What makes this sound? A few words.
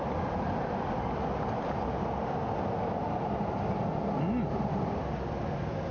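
vehicle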